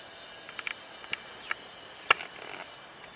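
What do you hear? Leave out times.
Outdoor ambience: a steady high insect drone.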